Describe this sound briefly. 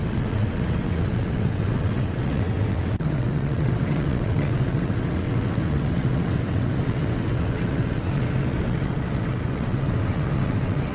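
Light aircraft's engine and propeller droning steadily in the cabin, with airflow hiss, on approach to the runway.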